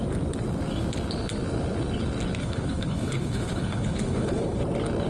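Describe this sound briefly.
Cats eating from plastic dishes: many small, irregular chewing and licking clicks over a steady low background rumble.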